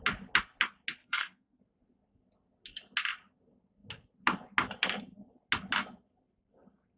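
Hand hammer striking a red-hot flat steel bar on an anvil, each blow with a short metallic ring. There is a quick run of about six blows, a pause of over a second, then more blows in short groups of two to four.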